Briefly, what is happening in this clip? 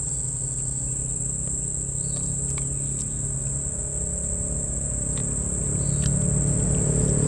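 Insects droning steadily at one high pitch.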